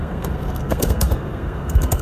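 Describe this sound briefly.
Computer keyboard keys tapped in a short, uneven run of typing, with a few separate clicks later on, over a faint steady background hiss.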